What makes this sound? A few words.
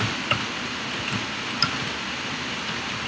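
computer keyboard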